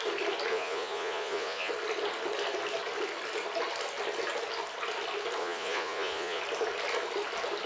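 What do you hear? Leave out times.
Water running from a tap into a washbasin.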